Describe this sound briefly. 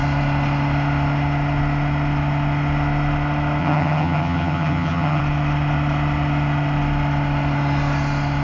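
Motorcycle engine running steadily at cruising speed, heard from the riding bike with wind and road noise.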